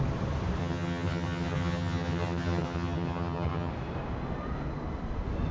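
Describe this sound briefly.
Steady rushing water and low rumble around a round river-rapids raft floating along its water channel.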